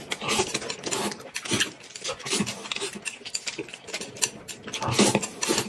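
Close-miked eating sounds: chewing and small wet mouth clicks, irregular, growing a little louder and busier about four and a half seconds in.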